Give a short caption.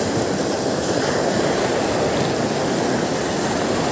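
Small sea waves breaking and washing up the shore: a steady rush of surf that swells louder a couple of times and eases between.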